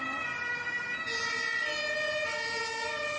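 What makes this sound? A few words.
siren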